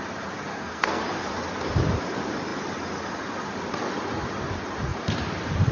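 Tennis rally on an indoor hard court: a sharp racket-on-ball strike about half a second in, then a few softer ball hits and bounces, over a faint hiss of hall room tone.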